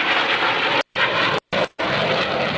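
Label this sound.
jet engine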